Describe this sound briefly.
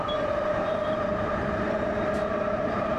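Running sound heard inside an E233-series electric train's motor car: the steady rumble of the wheels on the rails under the whine of the traction motors. The whine climbs slowly in pitch as the train gathers speed.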